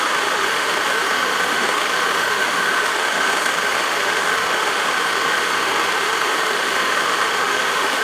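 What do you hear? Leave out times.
A steady machine-like running noise with a constant high whine over an even hiss.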